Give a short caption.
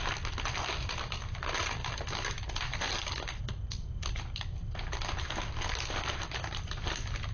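Clear plastic figure packaging being handled, crinkling and crackling with scattered sharp clicks throughout.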